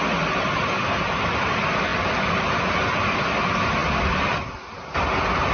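Steady rainfall, an even hiss that briefly drops away for about half a second around four and a half seconds in.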